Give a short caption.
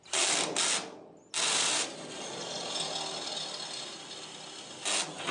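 Power drill boring a hole through the steel tongue of a lawn cart, enlarging a started hole with a bigger bit.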